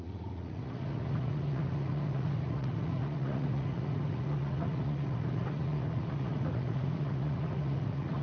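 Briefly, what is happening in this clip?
Indesit IDC8T3 condenser tumble dryer running mid-cycle, a steady motor hum with the drum and fan going.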